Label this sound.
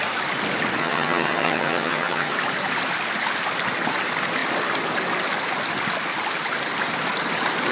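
stream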